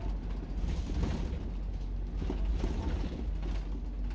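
Transbus Dart SLF single-deck bus heard from inside the saloon while running: a steady low engine and road rumble with short rattles and knocks from the body and fittings.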